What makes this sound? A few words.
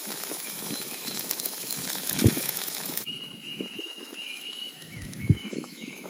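sizzling pan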